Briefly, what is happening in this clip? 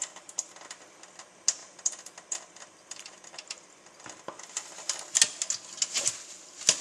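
Kitchen faucet running onto a hyacinth macaw bathing in a stainless steel sink, with irregular splashing and pattering as she ducks under the stream and flaps her wet wings.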